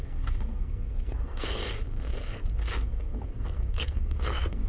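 Close-miked eating: a forkful of rice vermicelli in fermented-fish (pla ra) sauce slurped and chewed, with several short, loud slurps from about one and a half seconds in.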